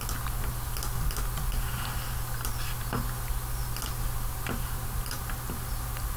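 Computer mouse and keyboard clicks, sharp and irregularly spaced, as files are selected and imported, over a steady low hum.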